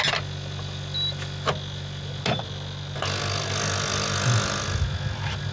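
Items being handled in a metal canopy kitchen drawer: a few sharp clicks and knocks, the loudest about two and a half seconds in, then a rustle lasting a second or two, over a steady low hum.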